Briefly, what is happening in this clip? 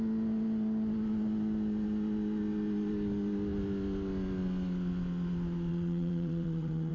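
Honda CBR600RR inline-four engine running at high, steady revs on the move.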